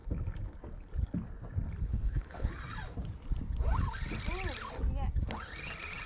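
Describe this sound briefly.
Muffled low rumble of a camera held underwater.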